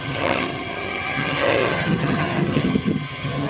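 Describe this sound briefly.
Align T-Rex 500L electric RC helicopter in flight: its main rotor and brushless motor give a steady pitched whirring hum at a head speed of about 2700–2800 rpm, the pitch rising and falling as it manoeuvres overhead.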